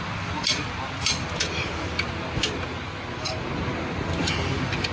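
Ratchet wrench and socket on the cylinder head bolts of a Suzuki Cultus engine: about ten sharp metal clicks at uneven intervals, the two strongest close together about a second in.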